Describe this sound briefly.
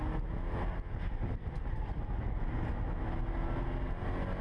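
Porsche 944 race car's four-cylinder engine heard from inside the stripped cockpit, revving up hard through several upshifts as the car accelerates to about 75 mph, easing off for a braking zone.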